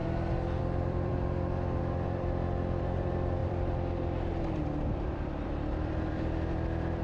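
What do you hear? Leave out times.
Italika D125 125cc scooter engine running while riding, its pitch falling and rising with the throttle several times.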